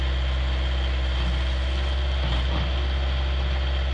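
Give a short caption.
Bobcat S175 skid steer loader's diesel engine running steadily, with a steady high whine over the low engine note.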